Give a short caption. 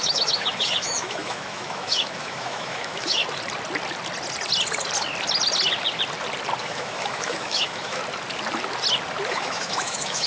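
Steady rush of running water.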